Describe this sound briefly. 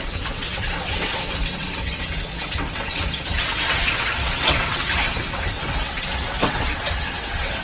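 Steady rush of running water, with a few sharp knocks of a knife against a wooden cutting board.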